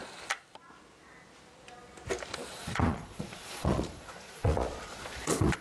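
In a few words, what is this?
horse hooves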